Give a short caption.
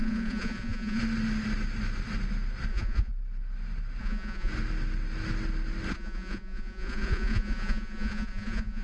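Honda S2000 AP1's F20C 2.0-litre four-cylinder engine running hard at high revs on track, with steady wind rumble on the outside-mounted camera.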